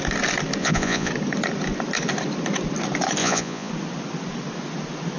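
Irregular light clicks and rattles of gear carried by someone walking on a concrete sidewalk, with footsteps. The clicks stop abruptly about three and a half seconds in, leaving a faint steady outdoor hiss.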